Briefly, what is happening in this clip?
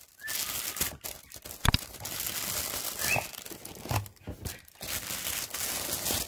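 Packaging crinkling as it is handled and unwrapped by hand, in long stretches broken by a few brief pauses.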